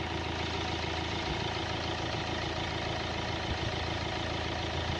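Common-rail diesel engine idling steadily during an injector back-leak test, its injector return lines running into test bottles.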